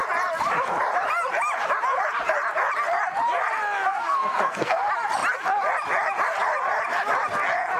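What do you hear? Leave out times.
A chorus of many harnessed sled dogs yipping, barking and whining at once, a dense, unbroken clamour of overlapping high calls. It is the excited noise of sled dogs in harness waiting to run.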